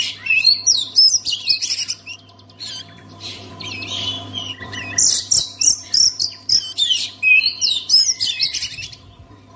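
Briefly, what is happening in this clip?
Oriental magpie-robin (kacer) singing.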